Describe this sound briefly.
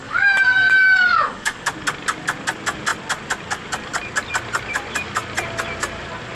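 A palm squirrel calling: a drawn-out, meow-like call.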